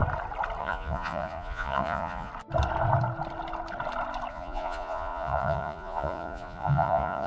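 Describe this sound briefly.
Underwater sound picked up by a submerged camera over a coral reef: a steady rush of moving water, with many sharp scattered clicks and occasional low thumps.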